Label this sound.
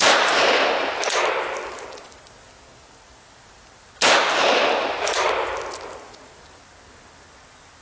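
revolver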